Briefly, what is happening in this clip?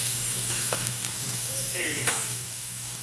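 Vegetables sizzling steadily on a hot hibachi (teppanyaki) griddle as they are stir-fried, with several sharp clicks and scrapes of a metal spatula on the steel flat-top.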